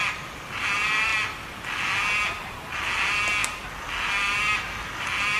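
White-tailed black cockatoo calling, a wavering call repeated steadily about once a second, each call lasting a little under a second.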